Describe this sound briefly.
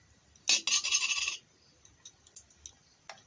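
A spoon clinking and tapping against metal and glass kitchenware as ghee is added to a pan of hot oil, with scattered light knocks and two short bursts of hiss.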